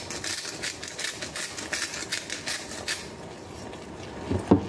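Store-brand sea salt grinder being twisted over a pot, a run of rapid crunching clicks as the coarse salt is ground, stopping a little past halfway. A couple of louder knocks follow near the end.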